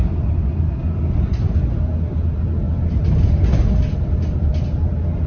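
Inside a moving city bus: the steady low rumble of the engine and road, with a few short knocks or rattles.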